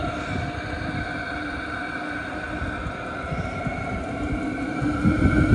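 Calory diesel parking heater running warmed up: a steady whine from its blower fan over a low burner rumble from the open exhaust port. The rumble grows louder near the end.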